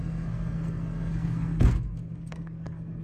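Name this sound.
diesel engine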